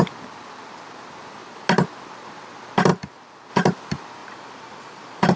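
Five faint computer mouse clicks at irregular intervals, each a quick paired tick of button press and release.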